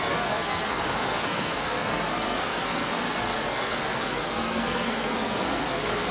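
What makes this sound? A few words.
noise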